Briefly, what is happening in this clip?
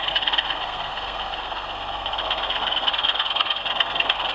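OO gauge model train running on its track, heard from the camera wagon riding on it: a steady whirring rattle of the small electric motor and wheels on the rails.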